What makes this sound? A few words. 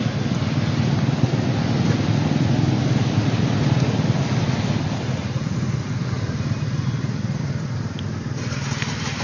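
vehicle engine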